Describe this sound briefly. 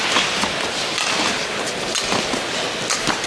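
Badminton rally.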